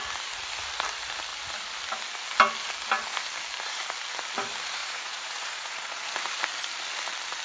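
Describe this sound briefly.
Honey-marinated spatchcocked quail sizzling steadily on a hot plancha griddle while they are turned with metal spatulas, the blades clicking and scraping against the steel plate a dozen or so times.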